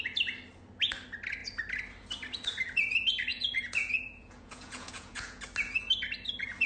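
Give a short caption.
White-eared bulbul (Iraqi bulbul) singing.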